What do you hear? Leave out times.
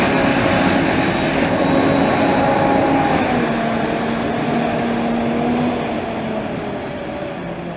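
Double-decker bus engine pulling away.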